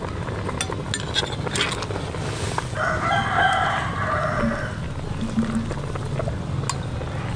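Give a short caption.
A steel ladle clinks sharply against the wok and bowl several times while soup is scooped and served.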